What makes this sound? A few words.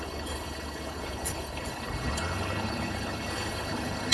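truck engine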